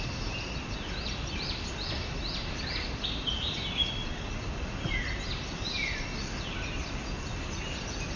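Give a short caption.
Forest ambience: birds calling now and then with short falling whistles, over a steady high insect drone.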